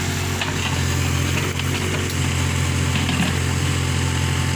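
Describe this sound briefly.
Hyundai R30Z-9AK mini excavator's diesel engine running steadily under hydraulic load as it digs soil and swings to load a truck, its pitch shifting slightly now and then as the hydraulics work.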